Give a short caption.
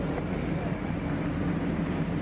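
Busy city street ambience: crowd chatter over a steady low hum of traffic.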